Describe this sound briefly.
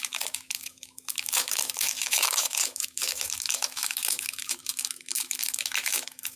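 Foil wrapper of a Pokémon trading-card booster pack crinkling and crackling in irregular bursts as it is torn open by hand, with a faint steady hum underneath.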